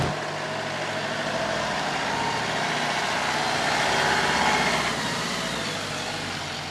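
Renault Master fire-brigade ambulance van driving past, its engine and tyre noise growing as it approaches, loudest about halfway through, then fading as it moves away. The sound drops off abruptly near the end.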